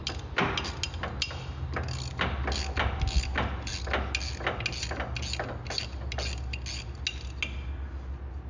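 3/4-inch ratcheting wrench clicking as it backs off a hub nut, about two or three pawl clicks a second with each back-swing. The clicking stops near the end.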